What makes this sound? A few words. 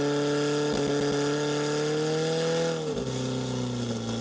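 fire pump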